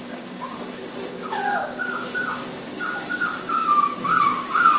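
Shetland sheepdog whimpering: a string of short, high whines starting about a second in, with a sharp click near the end.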